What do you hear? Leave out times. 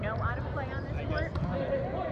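Indoor volleyball rally on a hardwood gym floor: sharp ball hits and sneaker squeaks over the chatter and calls of players and spectators echoing in the hall.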